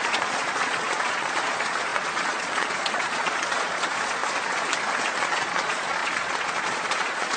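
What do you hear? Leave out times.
Concert audience applauding.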